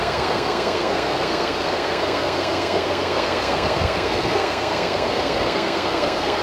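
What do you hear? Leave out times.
A shallow forest river rushing over rocks in riffles, a steady, even rush of water.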